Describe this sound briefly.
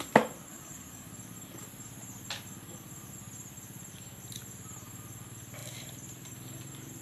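Light clicks and knocks of a screwdriver and small parts being handled on a wooden workbench.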